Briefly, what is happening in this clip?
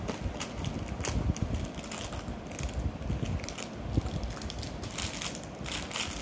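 Foil-wrapped chocolates crinkling and clattering in a plastic tub as small hands rummage through them and pull pieces out, in irregular bursts of rustling and clicks.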